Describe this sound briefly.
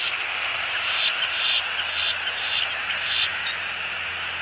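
Outdoor ambience.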